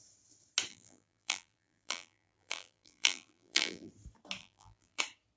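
Knife blade clicking against a plate as it cuts down through soft steamed dhokla, a sharp click about every half second, some nine in all.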